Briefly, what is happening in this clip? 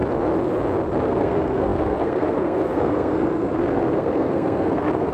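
Steady rushing noise inside a car, even and unbroken, with no distinct events.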